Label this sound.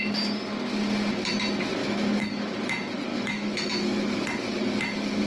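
hammer on anvil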